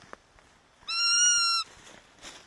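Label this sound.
sparrowhawk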